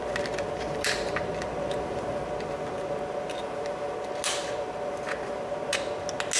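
Sharp metal clicks and snaps as the lock cylinder's retaining clip is worked back onto an exterior door handle. There are about four distinct clicks, the loudest one about two-thirds of the way through, with lighter ticks between.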